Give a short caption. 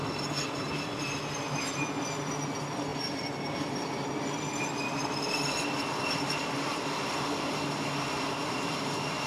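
Aircraft turbine engines running on a carrier flight deck: several high-pitched whines that drift slowly up and down over a steady rumble.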